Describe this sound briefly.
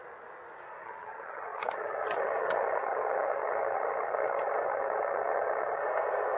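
Bitx40 40-metre SSB transceiver in receive on an empty frequency, playing a steady, narrow hiss of band noise through its speaker while no station answers the CQ call.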